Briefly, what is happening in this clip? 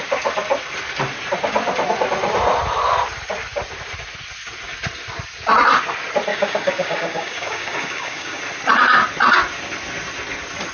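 Hens clucking in a coop.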